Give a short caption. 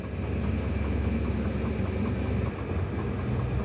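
SNCF train horns sounding two-tone blasts over a diesel engine and rail running noise.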